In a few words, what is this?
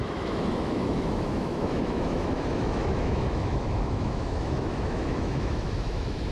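ocean surf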